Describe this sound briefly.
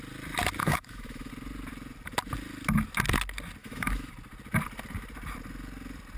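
KTM 500 EXC enduro motorcycle's single-cylinder four-stroke engine running under constantly changing throttle.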